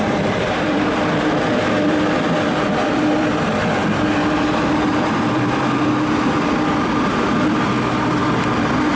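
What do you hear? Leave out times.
Loud, steady airport apron noise beside a parked jet airliner: an even rushing drone with a constant low hum.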